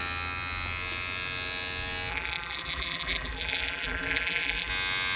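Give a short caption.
Bevel Pro cordless trimmer running with a T-blade fitted.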